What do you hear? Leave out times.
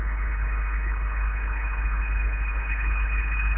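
Kenwood TR-751 VHF all-mode transceiver's speaker giving out steady receiver hiss in USB mode, with a steady high whistle-like tone on top. The tone is the generator signal injected into the IF section at its 10.656 MHz IF frequency, heard through the radio: the IF section is receiving.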